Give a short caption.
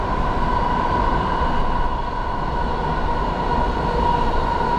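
Washington Metro railcar running, heard from inside the car: a steady rumble of wheels on rail.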